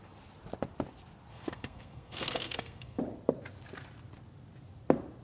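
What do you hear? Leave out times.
Footsteps on a hard tile floor: a handful of separate sharp steps.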